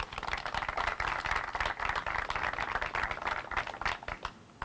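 Small audience applauding, starting right away and dying out near the end.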